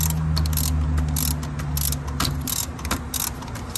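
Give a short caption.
Ratchet wrench clicking as it is worked back and forth on an extension to loosen a tight spark plug.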